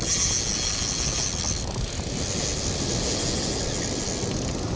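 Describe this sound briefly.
Wind buffeting the microphone.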